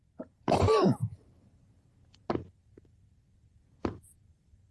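A person's brief throaty vocal sound about half a second in, falling in pitch, followed by two sharp clicks, heard over a live voice-chat stream.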